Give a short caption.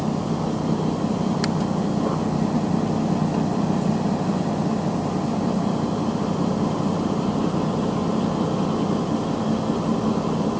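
1988 International 8300 truck's diesel engine idling steadily.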